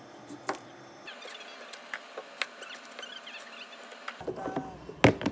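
Kitchen knife cutting cucumbers against a plastic cutting board: scattered sharp knocks and small crackling ticks, with one loud knock near the end.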